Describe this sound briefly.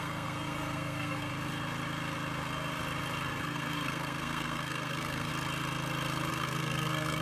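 The onboard engine of an Aust-Mech ADOG drive-over grain hopper running steadily while the machine drives under its own power.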